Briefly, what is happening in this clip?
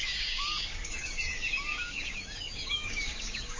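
A chorus of many birds chirping and calling.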